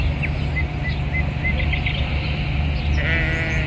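A sheep bleats once, a short wavering call near the end, over a steady low background rumble.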